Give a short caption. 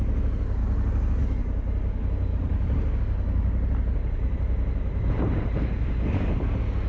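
Honda Africa Twin 1100 DCT's parallel-twin engine running on the move.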